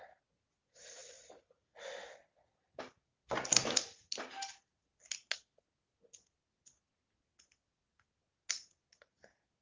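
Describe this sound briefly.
Intermittent rustling and crinkling of plastic wrapping and small clicks as a phone charger and its packaging are handled, in short separate bursts with quiet gaps between.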